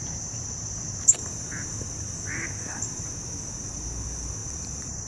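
Steady high-pitched chorus of insects trilling, with two faint duck quacks about two seconds in. A single sharp click about a second in is the loudest sound.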